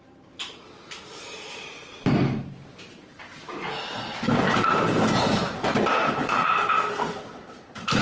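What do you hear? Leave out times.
Knocks, clatter and rustling of objects being handled on a desk.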